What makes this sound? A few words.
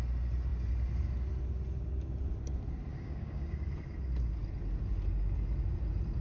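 car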